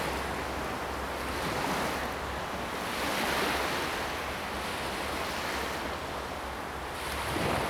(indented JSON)
{
  "title": "蛤板灣, Hsiao Liouciou Island - Sound of the waves",
  "date": "2014-11-01 12:54:00",
  "description": "Sound of the waves, At the beach\nZoom H2n MS+XY",
  "latitude": "22.33",
  "longitude": "120.36",
  "altitude": "8",
  "timezone": "Asia/Taipei"
}